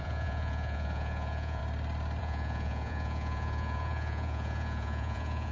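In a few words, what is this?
tractor engine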